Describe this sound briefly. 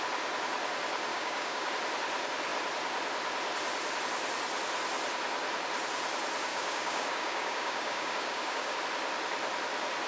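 Air-jet loom weaving denim: a loud, steady mix of rapid mechanical clatter and hissing air.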